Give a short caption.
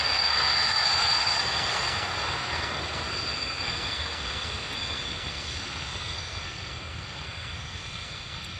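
Jet engine of an F-35B Lightning running loud, with a high-pitched whine over the roar.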